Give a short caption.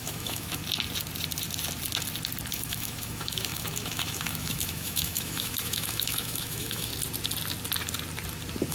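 Flemish Giant rabbit nibbling and chewing banana from a hand.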